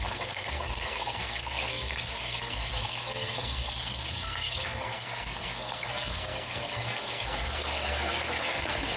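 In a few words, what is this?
frying fish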